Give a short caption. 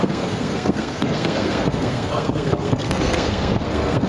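Aerial firework shells bursting in quick succession, a steady run of bangs and cracks over a continuous low rumble.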